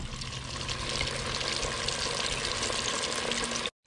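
Dry-battered redfish nuggets deep-frying in oil at about 350 degrees in an electric deep fryer's basket: a steady, dense crackling sizzle. It cuts off abruptly just before the end.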